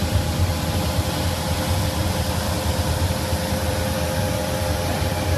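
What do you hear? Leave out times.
Mung bean peeling machine running steadily: a constant low hum and a steady whine over an even hiss.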